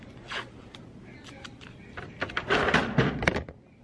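Rustling and clicking handling noise, loudest in a busy cluster from about two and a half to three and a half seconds in.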